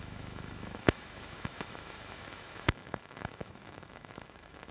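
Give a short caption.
Surface noise of an old newsreel film soundtrack: a steady hiss and crackle with scattered clicks and pops.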